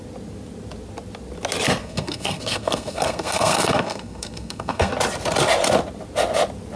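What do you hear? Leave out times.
Stiff clear plastic packaging being handled and pried open.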